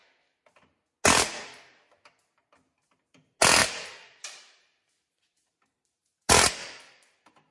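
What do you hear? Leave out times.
Pneumatic air chisel firing in about a dozen short, loud bursts against a metal skid plate, each one shearing off a factory rivet so the riveted belly skid plate can be removed; each burst trails off quickly before the next.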